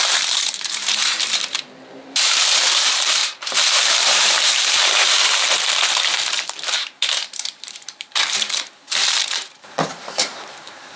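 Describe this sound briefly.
Aluminium foil crinkling loudly as it is pressed and folded around sweet potatoes, in long stretches with short pauses.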